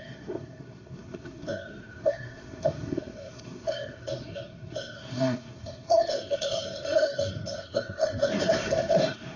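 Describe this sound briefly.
Calves mooing a few times.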